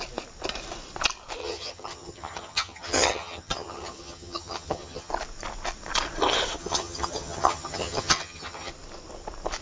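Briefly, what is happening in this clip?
Close-up mukbang eating sounds: wet chewing and mouth smacks with small clicks, and fingers scraping food across a steel plate.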